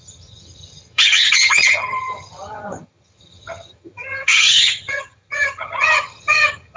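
Long-tailed shrike (pentet) singing in full voice. It gives two loud harsh chattering bursts, about a second and a half and four and a half seconds in, then a run of short whistled notes, about two a second.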